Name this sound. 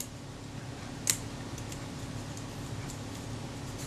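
camera parts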